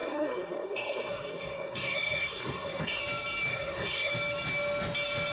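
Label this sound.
steam whistle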